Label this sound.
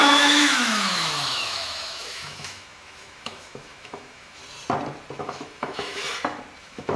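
orbital sander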